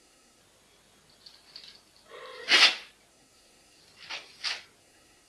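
Kittens pawing and digging in cat litter in plastic litter boxes: a few short scratchy rustles, the loudest about two and a half seconds in.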